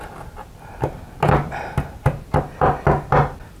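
A fist pounding a plaster dig-kit block against a wooden tabletop to break it open: about eight sharp knocks over two seconds, starting about one and a half seconds in.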